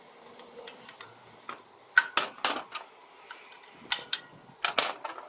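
Light, rapid tapping on an automatic transmission's valve body, working a stuck regulator-valve plug loose from its bore. A few scattered taps come first; from about four and a half seconds in they turn steady at roughly four a second, each with a brief metallic ring.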